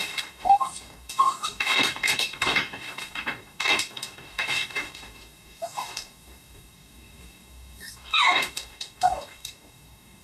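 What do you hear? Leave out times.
Small dog whimpering and whining for a ball it cannot get out of a plastic laundry basket, with many short rough sounds throughout.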